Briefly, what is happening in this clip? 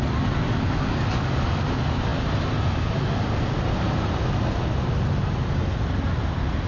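Steady street traffic noise with a continuous low rumble of engines, and voices in the background.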